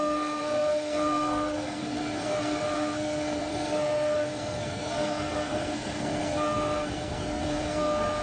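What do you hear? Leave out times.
CNC wood router's spindle running and cutting grooves into MDF board: a steady whine over a constant hiss, its higher tone coming and going as the bit works through the cuts.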